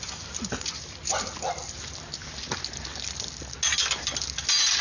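Labrador puppies whimpering and yipping, with crunching footsteps on gravel that are loudest near the end.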